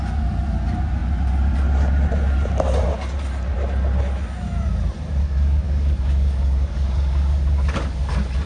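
Propane forklift engine running steadily as it lifts a small car on its forks. The engine dips briefly about halfway through and then picks up again, and there are a couple of short knocks near the end.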